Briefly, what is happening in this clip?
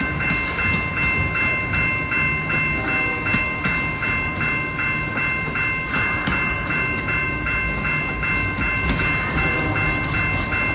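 A freight train rolling past, its cars running by with clickety-clack and several steady high tones held throughout.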